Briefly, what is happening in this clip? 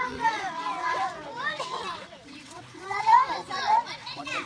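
A group of children chattering and calling out, many high voices overlapping.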